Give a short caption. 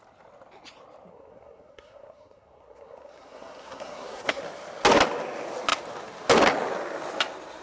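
Skateboard wheels rolling on pavement.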